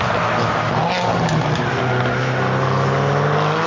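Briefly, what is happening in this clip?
Tuned Lancia Delta Integrale 16v's turbocharged four-cylinder engine revving up and falling back repeatedly as it is driven hard through gears and corners, with some short sharp noises between revs.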